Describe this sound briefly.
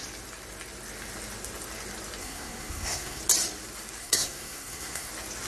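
Sliced onions sizzling in hot oil in a metal kadai over a high flame, browning. A spatula scrapes and clinks against the pan many times at irregular intervals as they are stirred.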